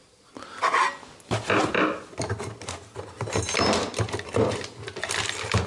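Black metal mounting brackets clinking and clattering as they are handled and lifted out of a cardboard box, with scraping and rubbing between the knocks. The sharpest clink comes a little before four seconds in.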